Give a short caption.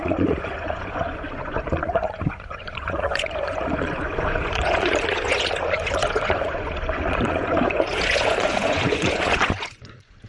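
Water sloshing and splashing against the side of a fishing boat over a continuous low rumble.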